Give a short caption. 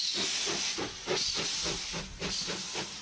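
Stroudley Terrier tank locomotive moving off with its train.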